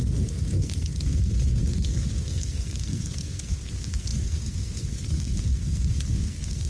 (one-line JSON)
{"title": "Breitbrunn, Deutschland - Thunderstorm with light rain", "date": "2022-08-10 20:00:00", "description": "The highlands here in the Nature Park are an area for extreme weather conditions. There has been no rain here for weeks!! The water levels in the entire area are at their lowest water level in years! Forest fires have been raging for weeks and making the situation worse. All we can do is hope for a rainy autumn and a snowy winter. The climate crisis is hitting this area with full force for the sixth year in a row.\nLocation: Nature Park Germany\nAugust 2022\nSetup:\nEarSight omni mic's stereo pair from Immersive Soundscapes\nRode Blimp\nAudio-Technika ATH-M50x headphone\nAbleton 11 suite\nFilmora 10\nIphone 8plus", "latitude": "50.01", "longitude": "10.72", "altitude": "333", "timezone": "Europe/Berlin"}